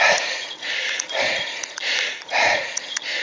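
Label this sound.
breathing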